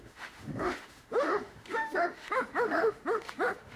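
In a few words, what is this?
dog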